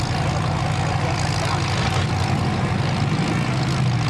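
V8 engines of demolition derby cars running steadily at idle, a constant low rumble with no crashes.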